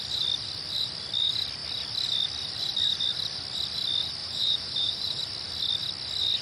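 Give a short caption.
Crickets chirping in a chorus: a steady high trill with a regular, unbroken string of chirps.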